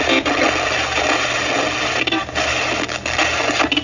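Radio static from a spirit-box radio setup, with irregular short clicks and broken snatches of sound. Near the end, a fragment is taken by the session keeper for a spirit voice saying "Dennis read the book."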